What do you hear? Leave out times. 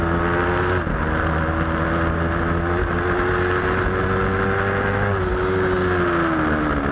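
Onboard sound of a 2010 Aprilia RSV4 Factory's V4 engine at racing speed. Its pitch climbs and falls repeatedly, with sudden drops at gear changes, over steady wind rush.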